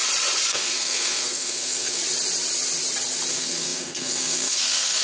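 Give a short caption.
Everlast Power Plasma 60 plasma cutter with a machine torch cutting sheet metal on a CNC table: a steady, loud hiss of the arc and air, with a steady hum underneath.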